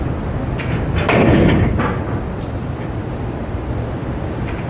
Court-St.-Étienne, Belgique - The Sambree farm
The Sambree farm, when this place was abandoned. This is during a tempest, doors bang everywhere and this is quite baleful !
Court-St.-Étienne, Belgium, 29 October 2007